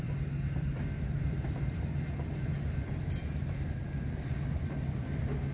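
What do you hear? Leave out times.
Diesel locomotive's multi-note air horn sounding for a grade crossing.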